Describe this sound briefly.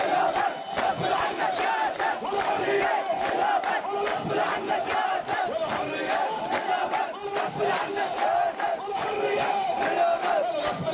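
Large crowd of men shouting and chanting together, with hand-clapping throughout.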